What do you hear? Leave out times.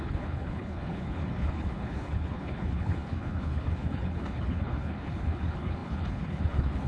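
Road noise inside a moving car: a steady low rumble of tyres and engine heard through the cabin.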